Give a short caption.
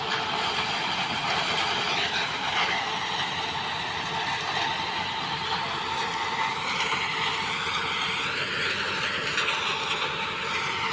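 Sugarcane harvester cutting standing cane, its engine and chopper running with a loud, steady mechanical noise alongside the tractor pulling its trailer.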